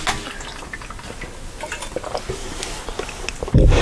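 A person quietly sipping water from a cup: faint mouth and cup clicks, then a dull thump near the end.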